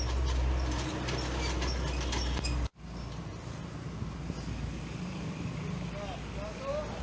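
Vehicle engines running in street traffic, a steady low rumble, with indistinct voices. The sound drops out sharply about two and a half seconds in, then a rougher engine rumble follows.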